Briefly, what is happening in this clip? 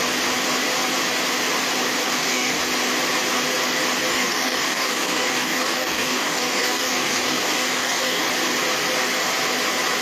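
Personal bullet-style blender running at full speed, whipping chickpea water with mustard and cider vinegar until light and fluffy as the base for vegan mayonnaise.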